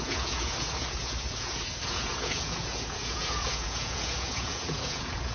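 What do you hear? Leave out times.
Water from a garden-hose spray nozzle running steadily over a wet dog's coat and splashing into a plastic tub as he is rinsed.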